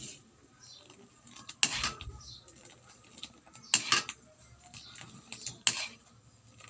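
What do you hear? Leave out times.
Metal spoon scraping and stirring a thick topping in a metal wok: a few short, scattered scrapes.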